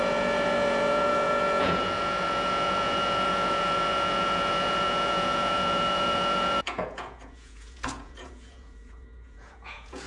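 Electric-motor-driven hydraulic pump of a homemade log splitter running with a steady whine, while its pressure gauge reads about 115 bar on the pump side of the valve. A click about one and a half seconds in, after which the whine's tones shift slightly. The whine stops abruptly about six and a half seconds in, followed by faint clicks and knocks of handling around the valve.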